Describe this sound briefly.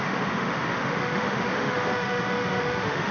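John Deere 8R-series tractor pulling an Amadas peanut combine as it picks peanuts: a steady drone of engine and threshing machinery with a constant whine through it.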